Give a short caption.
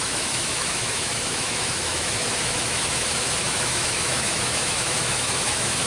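Steady rushing and splashing of a small underground waterfall pouring into a cave pool, growing gradually louder.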